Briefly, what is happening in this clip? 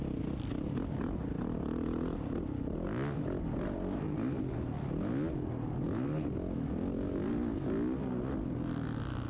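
Off-road racing motorcycle engine running hard, its note rising and falling over and over as the rider throttles and shifts, with a steady rushing noise over it.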